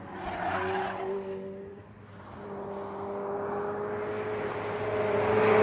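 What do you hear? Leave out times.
McLaren 765LT's twin-turbo V8 running hard on track.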